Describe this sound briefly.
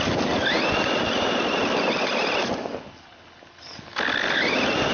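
An RC monster truck's motor and gears whining, the pitch rising and falling as the throttle is worked, over the rough noise of the tyres on gravel.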